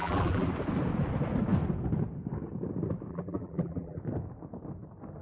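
Thunderclap: a sharp crack breaking into a low rolling rumble that slowly fades over several seconds.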